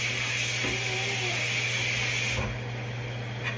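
Kitchen range hood fan running over steaming pots: a steady hum with a hiss on top, and the hiss stops suddenly a little past halfway while the hum carries on.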